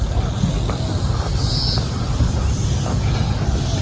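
Outdoor ambience: a steady low rumble of background noise, with a short high chirp about one and a half seconds in.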